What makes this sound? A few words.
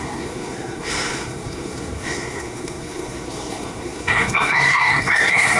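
rooster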